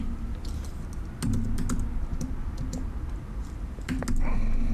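Computer keyboard keystrokes and a few clicks, a sparse, irregular scattering of separate taps as a few numbers are typed in.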